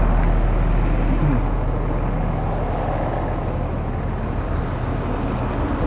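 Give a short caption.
Caterpillar C7 7.2-litre turbo diesel engine idling steadily.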